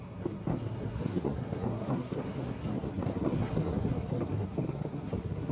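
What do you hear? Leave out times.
Wind buffeting the microphone on a moving Yamaha NMAX 155 scooter, a steady rushing noise with the scooter's running and road noise beneath it.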